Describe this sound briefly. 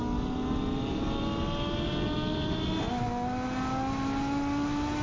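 Built Audi TT RS's turbocharged five-cylinder engine heard from inside the cabin. It cruises at rolling speed.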